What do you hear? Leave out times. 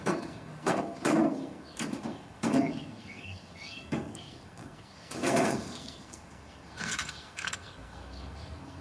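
Sharp metallic clicks and scrapes of hand pliers crimping a wire ring clip onto a galvanized wire-mesh cage, a dozen or so short clinks at uneven intervals.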